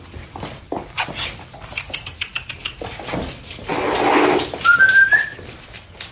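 Dogs' claws clicking on a laminate floor as the dogs walk about. Near the middle comes a breathy rush, and right after it a short, high, rising whine.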